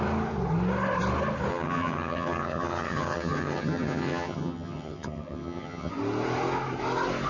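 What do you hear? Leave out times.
A vehicle's engine revving up and down again and again as its tyres spin and slide on snow and ice in donuts, with brief squealing chirps from the tyres.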